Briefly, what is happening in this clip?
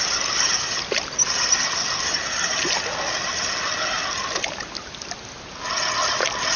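River water trickling, a steady hiss with a few faint clicks.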